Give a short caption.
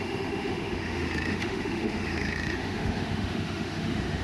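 Massey Ferguson tractor engine running steadily under load while pulling a two-bottom mouldboard plough.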